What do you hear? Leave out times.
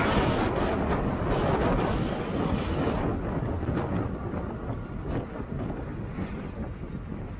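Road travel noise from moving along in traffic: wind rushing on the microphone over the hum of engines and tyres.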